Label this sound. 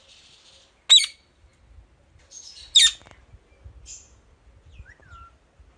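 parrot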